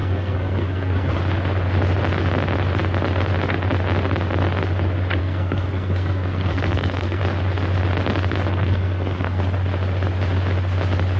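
Background noise of an old optical film soundtrack: a steady low hum under hiss and scattered crackle, with no distinct sound event.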